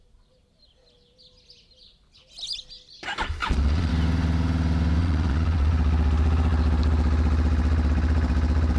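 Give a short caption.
QJMOTOR SRT 700's parallel-twin engine being started on a freshly fitted lithium battery: a brief whir as the ignition comes on.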